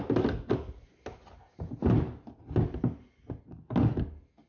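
Hard plastic knocks and thunks as an M12 battery pack and the PEX expansion tool are set into and lifted out of their molded plastic carry case, a string of separate knocks with the loudest about two seconds in.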